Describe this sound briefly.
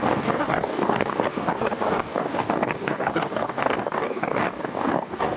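Speedboat under way, heard from on board: steady engine noise mixed with rushing water and wind buffeting the microphone, with frequent short sharp knocks.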